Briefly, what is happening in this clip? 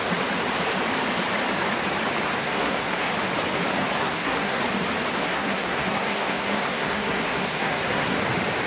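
Mountain stream rushing white over a narrow bedrock chute, a steady, unbroken rush of water.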